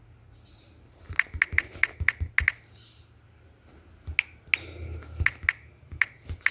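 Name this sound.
clicking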